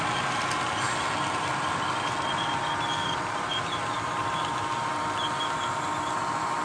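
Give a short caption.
HO scale freight cars rolling past on model track: a steady rolling whir with short high squeaks now and then.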